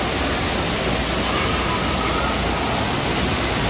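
Steady rushing-water noise in a water park, from the pool's moving water and the splashing in it.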